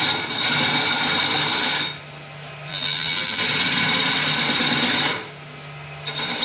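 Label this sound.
wood lathe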